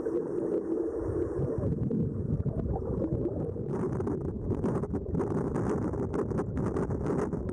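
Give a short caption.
Underwater recording of a swimming pool: a loud, steady, muffled rush of churning water.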